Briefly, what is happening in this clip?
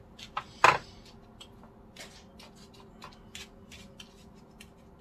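Wooden tart tamper pressing crushed biscuit crumbs into a paper cupcake case.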